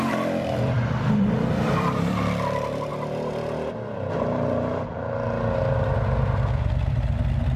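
Car engine revving, its pitch rising and falling, settling about five seconds in into a steady, loud, rapid rumble.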